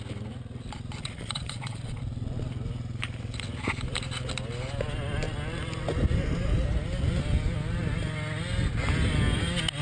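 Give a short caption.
Suzuki RM250 two-stroke motocross bike climbing a steep hill, its engine revving up and down.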